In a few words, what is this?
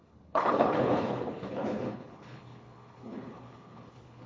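bowling pins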